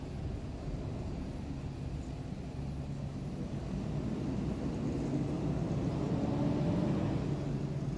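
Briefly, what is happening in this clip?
Street traffic dominated by buses: a steady low engine hum from queued buses.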